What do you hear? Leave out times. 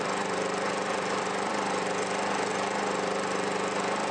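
Small engine running steadily at a fixed set speed, coupled to a generator that carries a steady electrical load of about 350 watts, on fuel alone without HHO gas.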